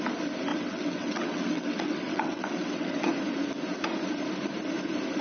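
Sliced onions and green chillies sizzling in oil in a non-stick wok, stirred with a wooden spatula that knocks and scrapes against the pan in short irregular clicks.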